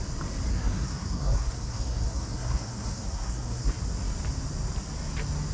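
Wind rumbling on the microphone, with a steady high drone of insects from the trees behind it.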